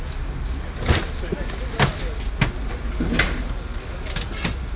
maybachufer, wochenmarkt, obststand - marktaufbau, obststand, mann putzt ananas
09.09.2008, 9:00
vor marktbeginn, obststand, mann bürstet ananas, aufbaugeräusche
before market opening, fruits stand, man brushes pineapples
Berlin, 9 September 2008, 09:00